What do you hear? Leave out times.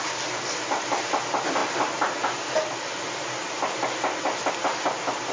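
Gloved hands mixing cut chives and scallions into wet red pepper seasoning in a large metal bowl.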